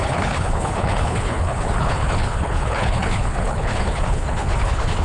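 Container wagons of a freight train rolling across a steel truss bridge: a steady, loud rumble with rapid clacking of wheels over the rail joints.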